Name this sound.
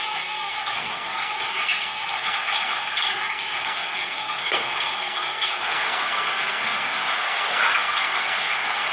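water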